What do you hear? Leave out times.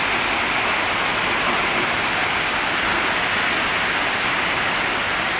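Heavy downpour: a loud, steady hiss of rain.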